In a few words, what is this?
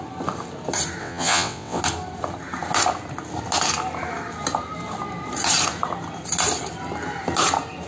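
spoon in bowl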